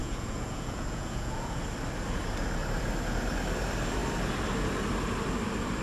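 Steady outdoor rumble of road traffic, swelling a little after about two seconds, with a thin steady high tone on top.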